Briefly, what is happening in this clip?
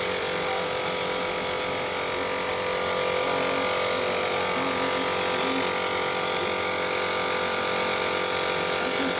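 Small air compressor running steadily with a motor hum of several steady tones, under the high hiss of an airbrush spraying paint. The hiss stops for a moment several times as the trigger is let off.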